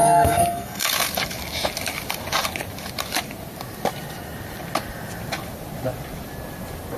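A sledgehammer dropped onto hard ground lands with a ringing metallic clang, followed about a second later by a sharp knock. After that come scattered light knocks and scrapes as a split length of wood is handled.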